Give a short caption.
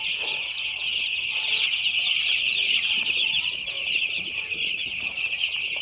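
A large flock of young broiler chicks peeping continuously, many high cheeps overlapping into one dense chorus.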